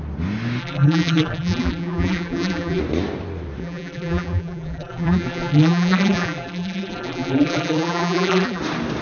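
Mitsubishi Lancer Evolution rally car's turbocharged four-cylinder engine revving hard and dropping off over and over as the car slides through a bend and comes closer. Short sharp cracks are heard between the revs.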